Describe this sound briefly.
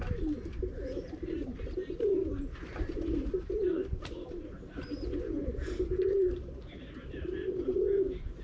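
Pigeons cooing continuously, many overlapping low warbling coos repeating throughout.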